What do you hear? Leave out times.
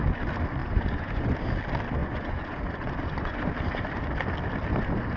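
Wind rumbling on the microphone of a mountain bike in motion, with the tyres running over a rough dirt and gravel track and small rattles and clicks from the bike over the bumps.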